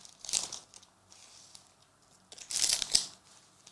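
Foil trading-card pack wrappers crinkling and tearing open by hand, in two short bursts about half a second and three seconds in.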